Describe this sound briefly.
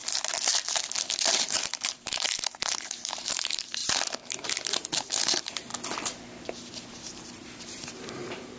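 Foil wrapper of a baseball card pack being torn open and crinkled by hand.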